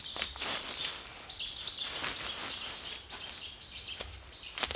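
A bird singing a rapid run of repeated high chirps, about four a second, with scattered clicks and knocks alongside.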